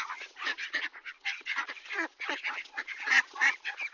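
A flock of mallard ducks quacking, many short rough calls overlapping in quick, irregular succession.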